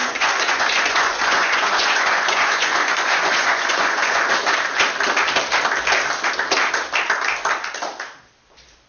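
Audience applauding: dense, loud clapping that tails off and stops about seven and a half seconds in.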